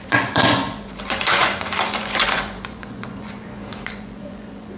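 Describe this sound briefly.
Scattered sharp plastic clicks and taps as small stationery is handled: a mini stapler being clicked and children's plastic-handled scissors being opened and closed.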